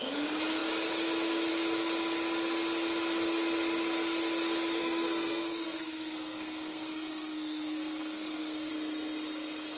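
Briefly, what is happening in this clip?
A few knocks and clatters.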